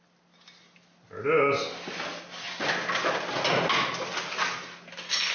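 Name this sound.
power tool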